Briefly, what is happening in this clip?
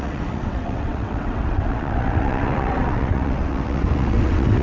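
Steady outdoor background noise: distant road traffic with wind rumbling on the microphone.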